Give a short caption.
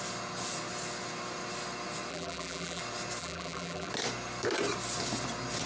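Pencil drawing on a sheet of craft foam, faint scratching and rubbing strokes over a steady room hum.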